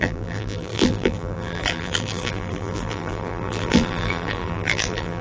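Handheld hinged lime squeezer being pressed over a lime half, giving a few sharp clicks, the loudest about a second in and about four seconds in, over a low steady hum.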